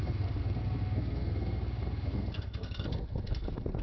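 Moto Guzzi motorcycle engine running with a steady, deep pulse, with a run of sharp clicks and knocks over the last second and a half.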